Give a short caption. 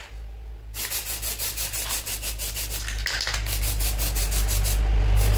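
ABRO clear-coat aerosol spray can hissing: a short burst.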